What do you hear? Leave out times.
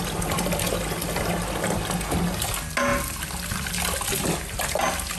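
Kitchen tap running into a stainless steel sink as dishes are washed by hand, with scattered clinks and knocks of metal pans.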